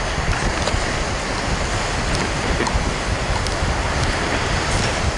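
Steady rushing noise of wind on the microphone mixed with the wash of beach surf.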